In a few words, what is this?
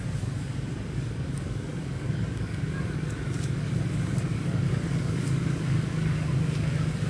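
vehicle engine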